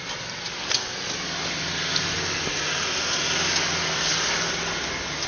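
Toyota LandCruiser four-wheel drive's engine running as it climbs a rocky track, getting steadily louder as it comes closer, with a few sharp clicks from stones under the tyres.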